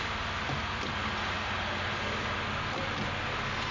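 Lexus RX350's V6 idling, a steady low hum heard inside the cabin, with a few light clicks about a second in and again about three seconds in.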